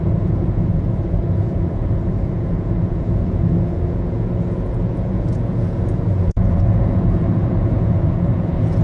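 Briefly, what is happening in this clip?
Maruti Suzuki Baleno driving, heard from inside the cabin.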